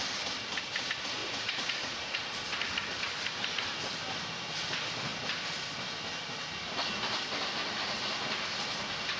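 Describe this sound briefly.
Factory floor noise: a steady hiss of a hose-fed compressed-air hand tool over a clatter of machinery, with many sharp clicks throughout.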